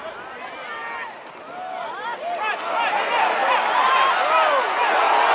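Football stadium crowd shouting and cheering during a running play, many voices at once. It is moderate at first, then swells to loud cheering from about two and a half seconds in as the ball carrier breaks downfield.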